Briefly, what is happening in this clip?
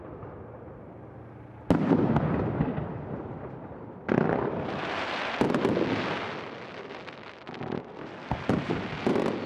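Fireworks display: aerial shells bursting with sharp bangs one after another, building into a dense, continuous run of reports and crackling.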